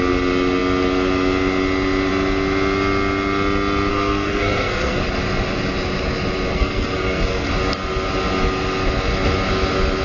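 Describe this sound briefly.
Lambretta scooter's two-stroke single-cylinder engine running under way.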